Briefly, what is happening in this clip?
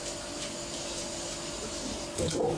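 Hands unwrapping a piece of raw pork and setting it on a wooden cutting board: scattered rustles and light knocks over a faint steady hum.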